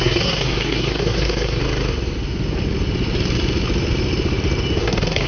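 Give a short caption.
Kart engine heard from on board, running loud and steady as the kart pulls out of the pit lane and accelerates onto the track.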